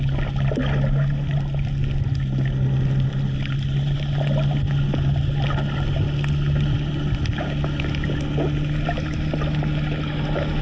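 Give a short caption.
Underwater sound on a coral reef picked up by a submerged camera: a steady low hum under a continuous haze of water noise, scattered with many short sharp clicks and crackles.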